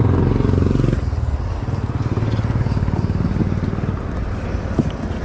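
A motor vehicle's engine running steadily, a little louder in the first second, with a brief high squeak near the end.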